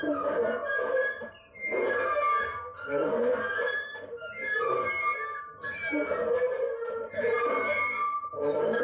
Plaza Simon Bolivar, Valparaíso, Chile - playground swings, contact mic
swings recorded with a stereo contact microphone attached to the metal structure
Región de Valparaíso, Chile, 30 November, ~18:00